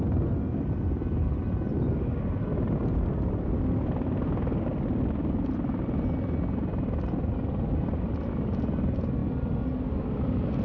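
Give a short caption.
Formation of four Royal Navy helicopters flying over with a Fairey Swordfish biplane: a steady, dense rotor and engine noise.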